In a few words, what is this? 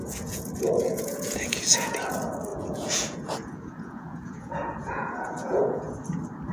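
dog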